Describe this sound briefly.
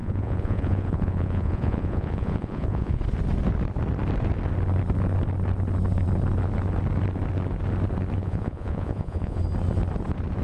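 DJI Phantom quadcopter's motors and propellers running, picked up by the GoPro riding on it, with wind and prop wash buffeting the microphone.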